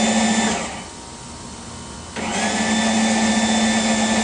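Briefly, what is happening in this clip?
Electric power trim pump on a MerCruiser Bravo outdrive running in three goes as it moves the drive on its new trim cylinders.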